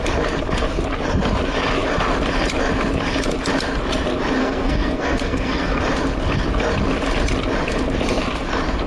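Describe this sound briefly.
Mountain bike ridden hard along a dirt race trail: tyres rolling over dirt with a steady hum, and the chain and frame rattling in a constant run of small clicks and knocks.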